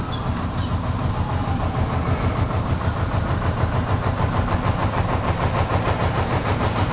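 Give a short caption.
A boat's engine running steadily, a low rumble with a rapid, even beat, growing slightly louder.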